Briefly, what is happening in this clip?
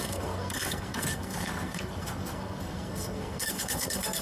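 Metal spatulas scraping and tapping on the frosted steel freezing plate of a rolled-ice-cream machine: scattered clinks.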